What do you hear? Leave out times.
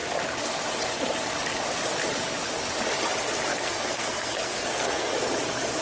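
Steady rush of water from a pool's wall spillway falling into the pool, with a few light splashes from a swimmer and a faint steady hum underneath.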